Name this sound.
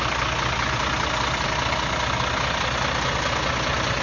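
truck engine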